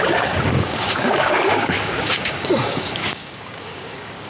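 Water splashing and churning as a person wades through a fast-flowing river. A little over three seconds in it cuts off abruptly, leaving the quieter steady rush of the river.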